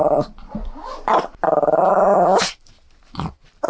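Chihuahua grumbling in a drawn-out, whiny growl, twice, with short yips in between: complaining and throwing a tantrum at its owner leaving, not aggression.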